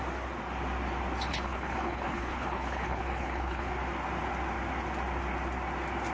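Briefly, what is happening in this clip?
Steady cabin noise of a Boeing 757 in flight.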